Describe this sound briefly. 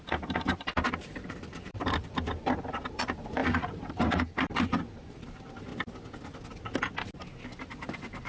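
Hand-tool work on an old metal Triumph balance scale being taken apart: two stretches of scraping and rubbing.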